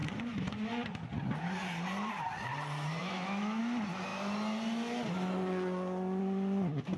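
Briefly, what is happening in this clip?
Skoda Fabia Rally2 rally cars with turbocharged 1.6-litre four-cylinder engines, driven flat out on a tarmac stage. The engine note climbs in pitch through each gear and drops back at every upshift, again and again.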